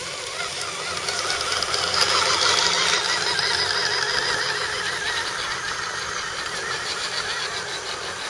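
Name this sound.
RC truck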